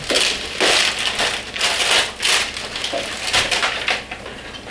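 Plastic packaging crinkling and rustling in irregular bursts as a dry bag is worked out of its wrapper. It dies down after about four seconds.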